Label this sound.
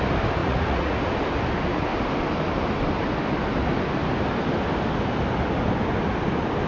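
river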